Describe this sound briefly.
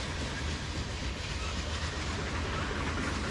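Cars of a long CSX manifest freight train rolling past close by: a loud, steady rumble of steel wheels on the rails.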